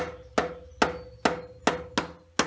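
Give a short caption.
A rubber mallet tapping a socket seated on the outer ring of a pilot bearing, driving the bearing into the 2JZ crankshaft.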